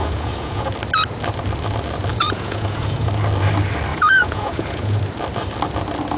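Young kitten giving three short, high, squeaky mews, the last one the loudest and longest.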